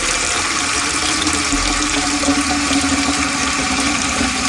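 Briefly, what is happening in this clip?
Tap water running from a kitchen faucet into a metal cooking pot, a steady splashing rush as the pot fills.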